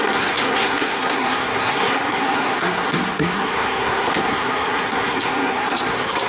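Eggs frying in butter in a nonstick pan on an induction cooktop: a steady sizzle with scattered crackles and pops, over a steady electrical hum, with a couple of sharper clicks about two and a half seconds in.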